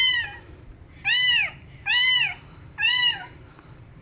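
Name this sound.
kitten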